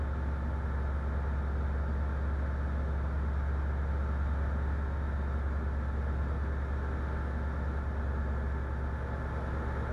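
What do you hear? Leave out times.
An engine running at a steady speed: a constant low drone with several steady hum tones above it, unchanging throughout.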